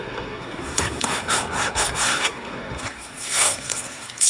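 Blue painter's tape being laid over a plastic stencil and rubbed down by hand: soft rubbing and swishing with a few light ticks, and one short sharp crackle near the end.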